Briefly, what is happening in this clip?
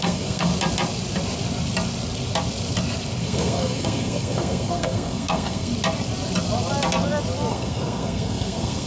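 Liver and tomato frying on a large flat steel griddle, sizzling steadily, while a metal spatula scrapes and clinks against the griddle in short clusters of strokes.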